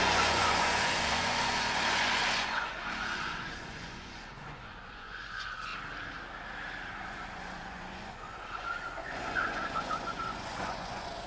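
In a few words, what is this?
go-kart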